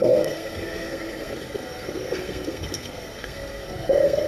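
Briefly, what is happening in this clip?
Swimming-pool water heard underwater: a muffled, steady gurgling and bubbling.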